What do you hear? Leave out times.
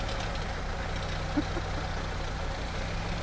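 Vauxhall Frontera 2.8 diesel engine running at low revs as the 4x4 crawls over a mound on three wheels.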